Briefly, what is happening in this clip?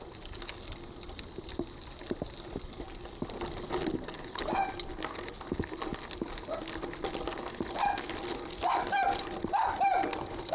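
Mountain bike rattling and clicking over a rough dirt and gravel road, a steady stream of sharp knocks.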